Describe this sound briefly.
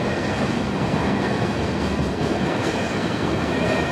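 Freight cars of a mixed train rolling past close by: a steady, loud rumble and clatter of steel wheels on the rails.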